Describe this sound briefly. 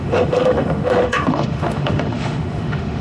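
Siberian huskies at a metal water bowl.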